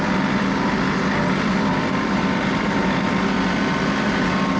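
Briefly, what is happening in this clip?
John Deere 3038E compact tractor's three-cylinder diesel engine running steadily, with a thin steady whine over it.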